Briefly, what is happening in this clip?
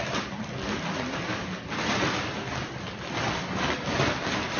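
Thin plastic bag crinkling and rustling in an uneven crackle as a kitten crawls around inside it and shoves it across a tiled floor.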